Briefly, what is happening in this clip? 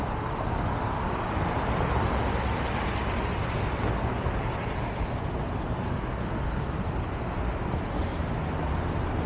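Road traffic on a city street.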